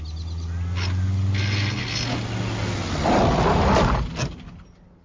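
Small old van's engine running as it drives up, louder for about two seconds, then the tyres crunch over gravel as it pulls up and stops. A single sharp knock comes near the end.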